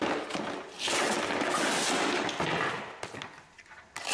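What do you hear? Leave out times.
Clear plastic blister packaging being pried open and crinkled as a flexible vacuum hose and rubber adapter rings are pulled out and handled. It makes irregular crackling and rustling with occasional thumps, easing off briefly a couple of times.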